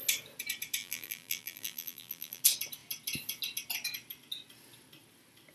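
Drawing compass swinging its pencil lead across paper to mark an arc: a quick run of light, scratchy ticks, with one soft knock in the middle, stopping about a second before the end.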